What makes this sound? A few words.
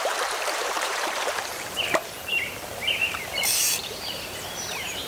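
stream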